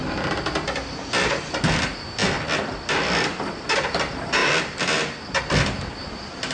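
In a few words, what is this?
door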